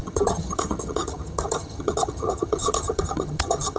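A pen writing on paper: quick, irregular scratching strokes and small taps as a line of words is written out by hand.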